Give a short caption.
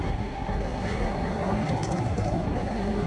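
Kart engine running hard at racing speed, its pitch rising and falling as the kart brakes for corners and accelerates out of them.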